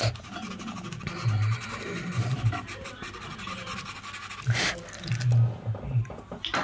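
Pastel pencil scratching faintly on toothy paper in short shading strokes, with a few louder strokes standing out.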